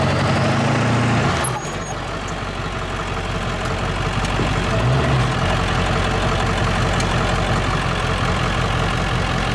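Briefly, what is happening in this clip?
Heavy-duty pickup truck's engine idling steadily.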